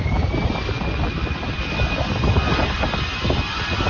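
Jet engines of an easyJet Airbus A320-family airliner running at high power on the runway, their whine climbing in pitch in the first second and then holding steady. Underneath is a low, uneven rumble of gusty wind on the microphone.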